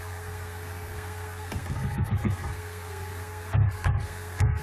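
Computer keyboard keystrokes and mouse clicks picked up by the microphone: a few light taps, then four stronger knocks in the last second and a half, over a steady electrical hum.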